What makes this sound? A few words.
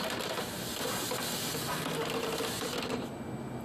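printer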